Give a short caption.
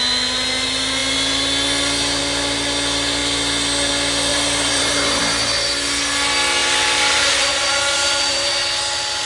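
Henseleit TDR electric RC helicopter.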